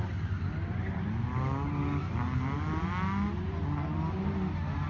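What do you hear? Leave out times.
Toyota AE86 Corolla's four-cylinder engine revving up and down over and over as the car drifts on a wet skid pan.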